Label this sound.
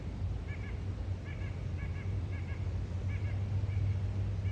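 animal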